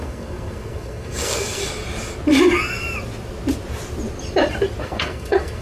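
Stifled laughter: a breathy snort about one and a half seconds in, then a few short giggling sounds.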